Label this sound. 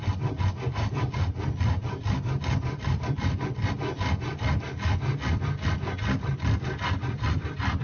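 hand saw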